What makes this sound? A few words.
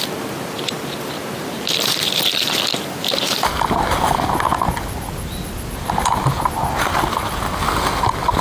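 footsteps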